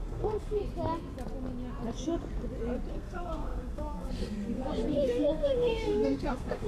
Reszel, Poland, at the castle
standing with my mkes at the castle...curious passangers...
12 August 2014